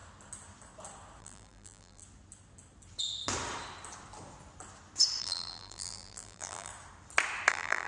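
Table tennis ball played back and forth in a rally, a run of sharp clicks off bats and table, with a few short high squeaks from shoes on the hall floor. A quick cluster of loud ball clicks near the end.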